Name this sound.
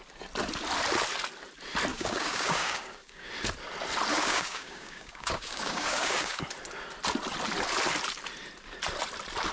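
wading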